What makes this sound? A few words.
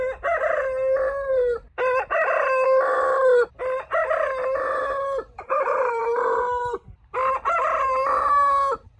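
rooster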